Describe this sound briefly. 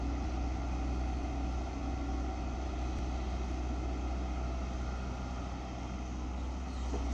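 Diesel engine of a LiuGong 915E hydraulic excavator running steadily under load as it digs earth.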